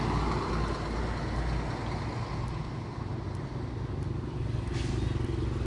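Road traffic: a steady low rumble of passing vehicles, with one louder pass at the start that fades over the first second or two.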